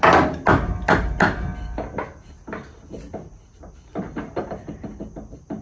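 Knocks and rattles of metal parts being handled while a drive belt is worked onto the pulleys of a riding mower: four sharp knocks in the first second and a half, then lighter clicks and rattles.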